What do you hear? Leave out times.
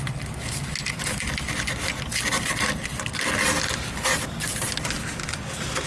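Hands working wires and a plastic wiring loom along a Jeep's door sill and seat base: scattered rustles, scrapes and small clicks.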